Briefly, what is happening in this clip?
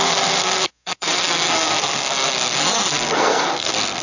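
72-volt electric quad bike's motor accelerating hard: its whine rises and falls in pitch over a hiss of tyre noise, picked up by a radio mic on the quad.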